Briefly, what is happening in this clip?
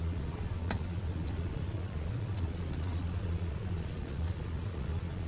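Steady chorus of forest insects, high-pitched and continuous, over a low steady rumble.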